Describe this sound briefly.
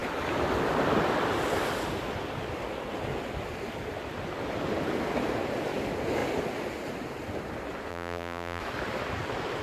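Rough sea: waves breaking and washing on rocks.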